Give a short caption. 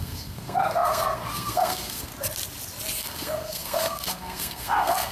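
Several short, faint animal calls at intervals, from domestic animals in the background, with a couple of small sharp knocks.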